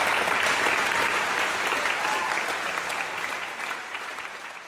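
Audience applauding, the clapping fading away steadily to silence.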